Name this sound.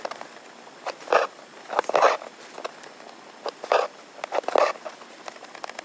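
embroidery needle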